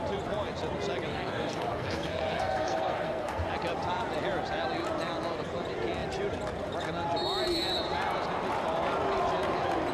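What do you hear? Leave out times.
Arena game sound from a college basketball game.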